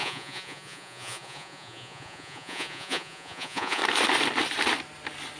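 Hands scooping dry potting mix with rice husk into black plastic polybags and pressing it down: scattered rustling and crunching of the husk mix with crinkling plastic, loudest about three and a half to four and a half seconds in.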